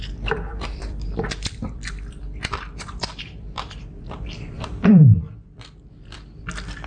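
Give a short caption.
Close-up mukbang eating: two people chewing and biting food, with many quick, wet mouth clicks and crunches.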